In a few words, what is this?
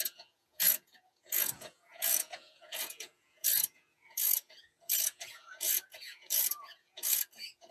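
ratchet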